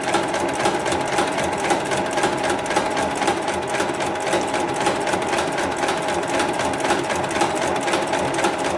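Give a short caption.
Hightex industrial zigzag sewing machine running steadily at speed while sewing rope onto netting, a rapid, even clatter of needle strokes over a steady motor hum.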